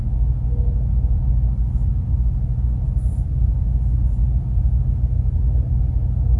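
A steady low rumble inside an RV, with a faint brief hiss about three seconds in.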